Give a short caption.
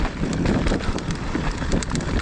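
Mountain bike riding down a dirt singletrack: tyres rolling and the bike rattling with many small knocks over the rough trail, with steady wind noise buffeting the helmet camera's microphone.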